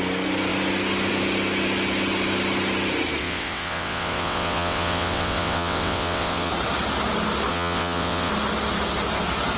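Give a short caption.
2008 Caterpillar C7 inline-six diesel engine running at raised speed.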